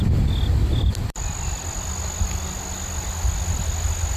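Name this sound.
insect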